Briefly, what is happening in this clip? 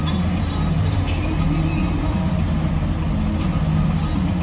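Tow truck driving at steady speed, heard from inside the cab: a continuous low engine rumble with a wavering engine note under the road noise.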